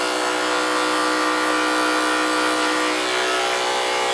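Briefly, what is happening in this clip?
Corded electric pet clippers running with a steady buzz.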